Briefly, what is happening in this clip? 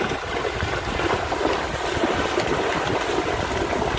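Water buffaloes wading and splashing through shallow muddy water.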